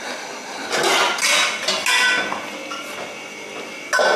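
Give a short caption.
Metal pots and pans clanking against each other as cookware is pulled out of a low kitchen cabinet, in two bursts of ringing clatter.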